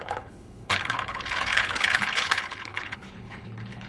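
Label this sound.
ice cubes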